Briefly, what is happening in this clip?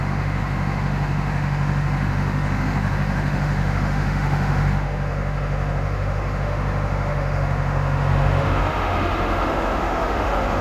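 Same Argon 80 tractor's diesel engine running on the move.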